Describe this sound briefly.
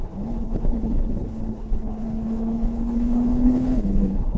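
BMW M2 G87's twin-turbo straight-six with the M Performance exhaust accelerating hard.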